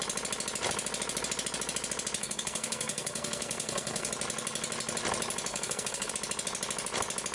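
A 1/4-scale Thompson air-cooled single-cylinder four-stroke model gas engine running at its one fixed speed, since it has no throttle butterfly, giving a rapid, even beat of firing pulses. Three sharper clicks stand out over the beat.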